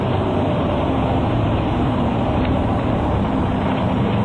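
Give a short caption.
Performance car's engine under hard acceleration, heard from inside the cabin: its note climbs in pitch and drops back several times as it shifts up through the gears, over steady road noise.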